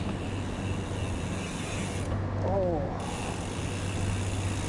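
Steady low rumble of riding a bicycle: wind on the rider's camera microphone and tyres on the pavement. A brief pitched sound rising then falling comes about two and a half seconds in.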